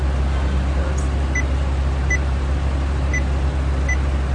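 Four short, high beeps from an aftermarket touchscreen car stereo head unit as its screen is tapped, over a steady low hum from the car.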